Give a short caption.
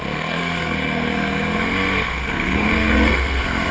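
Yamaha WR450F dirt bike's single-cylinder four-stroke engine, revving up and dropping back several times as the bike rides a trail. A constant low wind rumble sits on the helmet-mounted microphone.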